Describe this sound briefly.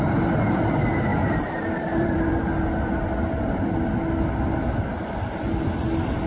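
Jet airliner's turbofan engines running, a steady whine over a rumbling roar.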